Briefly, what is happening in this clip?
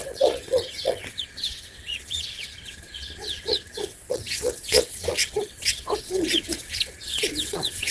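A flock of ducklings calling: many short high peeps mixed with lower clucking calls.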